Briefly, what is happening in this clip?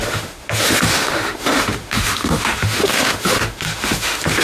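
Hands squishing and kneading slime, making dense crackling and popping clicks.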